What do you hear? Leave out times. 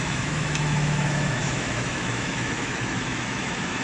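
Steady drone of running machinery with a low hum and faint steady whines.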